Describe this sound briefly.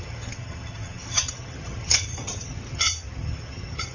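Metal tubes of a butterfly chair frame clinking against each other and the tile floor as they are handled.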